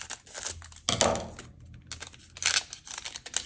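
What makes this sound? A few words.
booster pack wrapper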